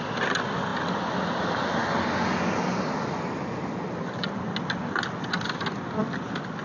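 Road traffic passing steadily on a highway, with a sharp clack under half a second in and a quick run of clacks about halfway through: the antlers of two bull elk clashing as they spar in the rut.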